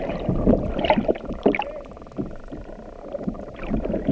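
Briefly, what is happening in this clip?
Kayak paddle strokes splashing in choppy sea.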